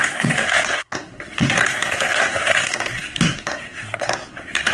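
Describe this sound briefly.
Paper and tissue being crumpled and rustled close to the microphone, a continuous crinkly noise broken by brief pauses.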